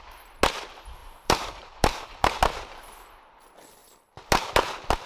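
Pistol shots from several shooters firing at once: about eight sharp, irregular shots, some in quick pairs, each with a short echo.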